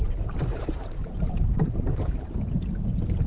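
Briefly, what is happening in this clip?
Wind buffeting the microphone in a steady low rumble, over water lapping and splashing in small irregular bursts against the bow of a moving canoe.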